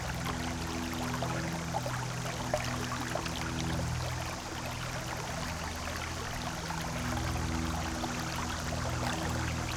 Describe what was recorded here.
Standing in streams, Aircraft hovered past, Sony PCM D50